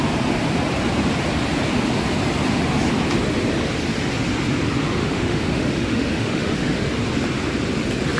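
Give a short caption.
Creek water rushing over low rock ledges, a steady rush of noise that slowly grows a little fainter.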